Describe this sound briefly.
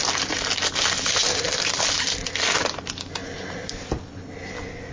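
Plastic and foil wrapping on trading card boxes and packs crinkling and tearing as they are handled and opened, in irregular bursts.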